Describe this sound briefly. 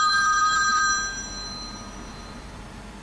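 A telephone ringing.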